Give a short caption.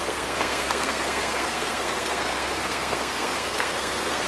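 Steady rain falling on a balcony, an even hiss of drops with a few faint drips standing out.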